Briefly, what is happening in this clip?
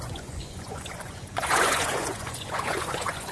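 Shallow floodwater sloshing and splashing.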